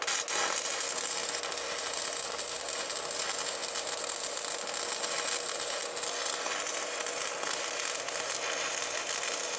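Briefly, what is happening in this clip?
Welding machine pushing a heavy overload current, about 170 amps, through a wire connection; it runs with a steady raspy buzz and a constant whine.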